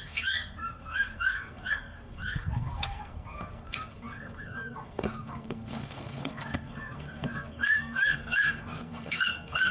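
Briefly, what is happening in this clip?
Two young puppies whimpering and whining in runs of short, high-pitched cries with pauses between, as hungry puppies do while waiting to be fed milk.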